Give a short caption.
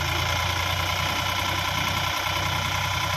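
Sonalika DI 35 tractor's diesel engine running steadily as its hydraulic lift tips the loaded trailer.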